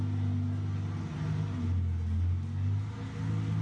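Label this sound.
car engine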